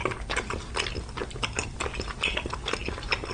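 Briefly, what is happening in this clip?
Close-miked chewing of spicy tteokbokki, chewy rice cakes and fish cake in thick red sauce, with many short wet clicks and smacks and a few deeper thumps.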